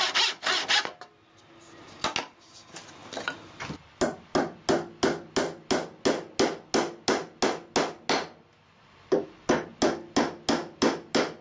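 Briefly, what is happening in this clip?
Hand tool working wood in long scraping stretches.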